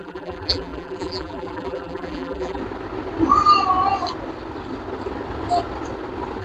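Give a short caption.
Eating by hand, chewing with a few short, sharp mouth clicks, over a steady background noise.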